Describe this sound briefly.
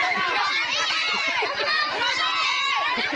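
A group of children calling out and shouting at once, many high voices overlapping without a break.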